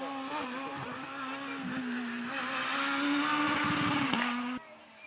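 Rally car engine revving hard and shifting through the gears as it powers round a hairpin, growing louder as it comes close, then cutting off suddenly about four and a half seconds in.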